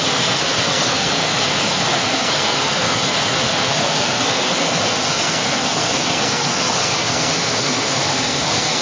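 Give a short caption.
Stream water rushing and splashing over rocks through a broken masonry check dam: a steady, unbroken noise.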